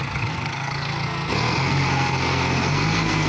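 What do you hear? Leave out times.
Bobcat B900 backhoe loader's diesel engine running at a steady, low speed.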